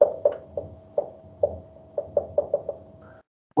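Dry-erase marker tapping and clicking against a whiteboard while writing out a word: about ten short, sharp taps, irregularly spaced and coming faster in the second half.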